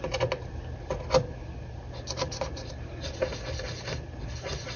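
Cotton swab scrubbing across the solder joints on the underside of a circuit board: faint, irregular scratchy strokes.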